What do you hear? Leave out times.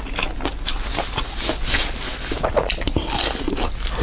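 Close-miked biting and chewing of a crispy pan-fried dumpling: a steady run of crunches from the fried crust.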